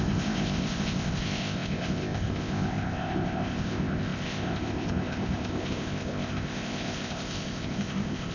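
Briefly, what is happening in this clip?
Excavator engine and hydraulic mower head running steadily while the mower cuts tall grass and reeds.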